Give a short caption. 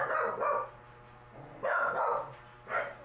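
A dog barking repeatedly in short bouts of one to three barks, with brief pauses between.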